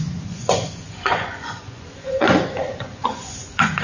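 A handful of soft, irregular clicks: buttons being pressed on a bench function generator's keypad to key in a new output frequency.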